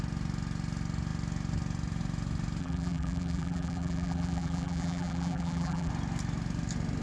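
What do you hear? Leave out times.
A small engine running steadily, a constant unchanging drone.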